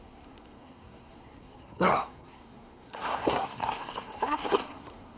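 Water splashing in a run of bursts for under two seconds as a large hooked smallmouth bass thrashes at the surface beside the kayak, after one short, sharp, louder sound about one and a half seconds in.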